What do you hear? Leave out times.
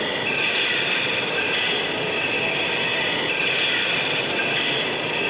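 Model trains running on a layout.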